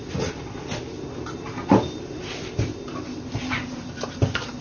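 Scattered knocks and clicks of someone rummaging through things out of view, over a steady low hum.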